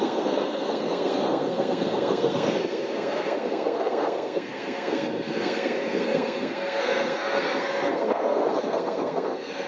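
Airbus A320neo's Pratt & Whitney PW1100G geared turbofan engines running at low taxi power as the jet rolls slowly past, a steady engine hum with a held tone through it.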